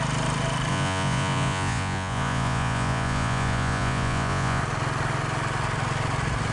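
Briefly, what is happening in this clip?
Motorcycle engine running steadily under way.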